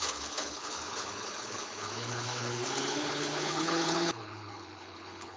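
Vitamix blender motor switching on abruptly and running at high speed, blending seawater with coralline algae flakes into a fine slurry, its pitch climbing as it spins up. About four seconds in it cuts back and winds down to a stop.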